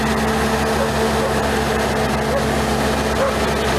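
Diesel engine of a piece of road-building machinery running steadily at an unchanging pitch, a constant low drone.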